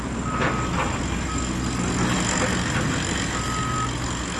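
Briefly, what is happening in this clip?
Heavy earthmoving machinery running: the diesel engines of a Cat tracked excavator and a Cat bulldozer working steadily.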